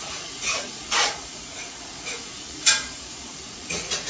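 Ground beef sizzling in a frying pan while being stirred and broken up, the utensil scraping against the pan a few times, with a sharp clink about three seconds in.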